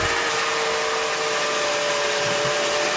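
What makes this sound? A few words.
motor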